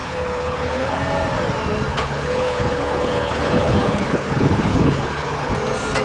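Large Liebherr wheel loader's diesel engine running under load, with a wavering whine over the low engine note, as the machine drives carrying a heavy stone block. A louder, rough crunching noise comes about three and a half to four and a half seconds in.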